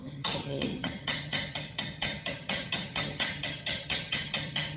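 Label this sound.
hammer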